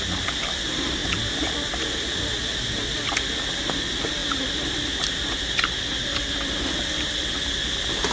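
Insects droning steadily in one high band, with scattered small clicks and smacks of a man chewing and gnawing on grilled pig intestine.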